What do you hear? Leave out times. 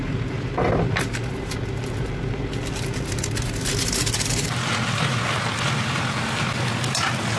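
A wooden spatula stirring vegetables in a frying pan, making bursts of knocks and scrapes against the pan over a steady low hum.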